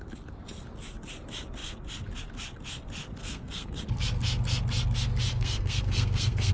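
Trigger spray bottle squirting soapy water onto a car tyre in quick repeated sprays, about five a second, as a leak test to find a puncture. A steady low hum joins about four seconds in.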